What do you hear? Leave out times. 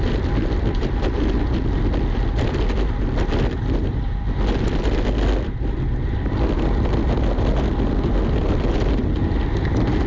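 Wind rushing over a road bike rider's camera microphone at riding speed.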